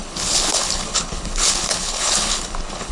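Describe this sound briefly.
Footsteps crunching slowly through dry fallen leaves on a woodland floor.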